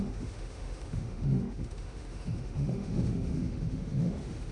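Heavy rain hitting a car, heard from inside the cabin: a steady hiss with uneven low rumbles coming and going.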